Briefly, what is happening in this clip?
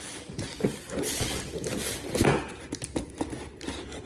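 Scissors slitting the packing tape along a cardboard box's seam.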